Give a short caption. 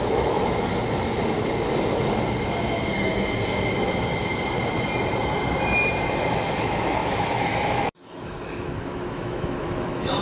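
A JR East 185 series electric train pulling into a station platform, its running noise growing louder as it comes alongside, with a thin high squeal as it slows.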